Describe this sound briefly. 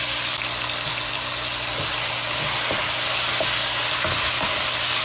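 Seasoned chicken pieces frying in hot oil with garlic, a steady sizzle. A wooden spoon stirs, scraping and tapping against the pan with small clicks.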